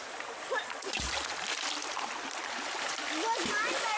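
Shallow creek running over stones, a steady rush of water, with a single splash about a second in as something is dropped into the water.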